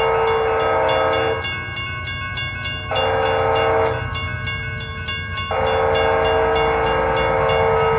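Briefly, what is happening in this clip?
BNSF freight locomotive's air horn blowing the long, long, short, long grade-crossing signal again and again as the train approaches at speed.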